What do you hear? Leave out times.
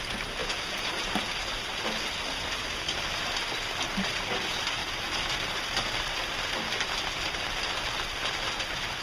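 Steady hiss of heavy rain falling during a storm.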